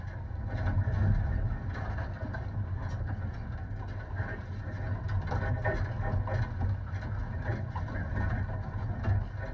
Utena, Lithuania, a piece of rusty wire
remains of the fence-wire surrounding the abandoned soviet era basin. contact mics